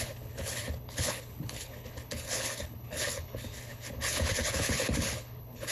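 A hand mixing brown sugar and cinnamon in a plastic bowl: the sugar scratches and rustles against the bowl, getting louder and busier, with a few sharp ticks, in the last two seconds.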